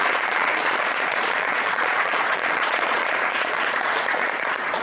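An audience applauding steadily, many hands clapping.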